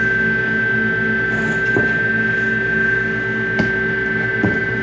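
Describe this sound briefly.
Steady electrical hum with a high whine, and three light knocks from handling as a plastic bowl and paper sheet are set on top of a cardboard incubator box.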